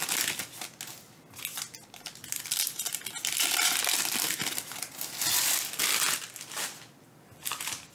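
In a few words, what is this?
card pack wrapper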